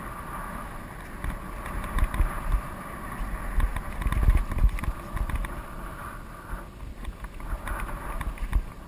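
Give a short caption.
GT Peace 9'r steel hardtail mountain bike rolling over a rough dirt trail, tyres on dirt and loose rock, with sharp knocks as it hits bumps.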